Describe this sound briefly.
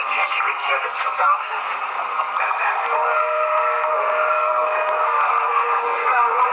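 Several voices talking over one another, heard through a narrow, tinny channel like a phone or radio speaker. A steady low tone comes and goes beneath them.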